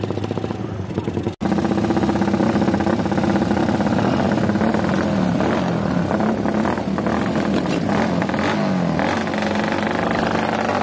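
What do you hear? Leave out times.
Modified motorcycle engine, loud.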